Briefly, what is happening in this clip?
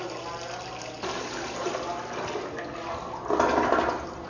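Room ambience of background chatter.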